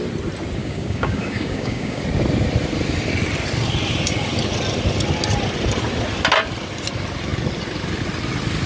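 Metal spatula tapping and scraping on a metal pukis mould, a few light clicks with one sharper clack about six and a half seconds in, over a steady low rumble.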